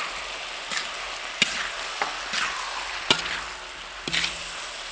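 Food sizzling in a hot wok as a metal spatula stirs and tosses it, with about five sharp knocks and scrapes of the spatula against the wok.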